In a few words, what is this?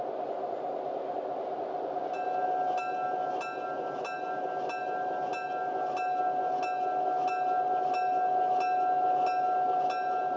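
crossing bell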